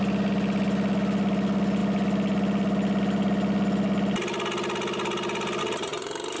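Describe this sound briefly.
Kubota Z482 two-cylinder diesel engine running steadily on its own after being restarted from storage.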